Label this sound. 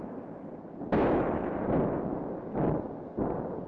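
explosion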